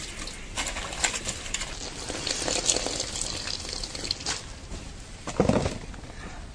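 Wet squelching, dripping and small splashes as hands squeeze and rinse raw meat pieces in water in an aluminium bucket, with a duller thump about five and a half seconds in.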